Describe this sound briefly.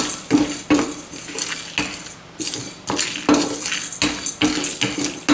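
Wooden spatula stirring and scraping lentils and spices roasting in a stainless steel pan. The grains rattle against the metal in irregular scrapes and knocks.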